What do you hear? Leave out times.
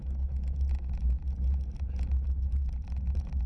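A 2017 Fuji Jari 1.5 gravel bike rolling over a bumpy, muddy dirt trail, heard through a handlebar-mounted GoPro Hero 3. There is a steady low rumble with frequent clicks and knocks as the bike and camera are jolted.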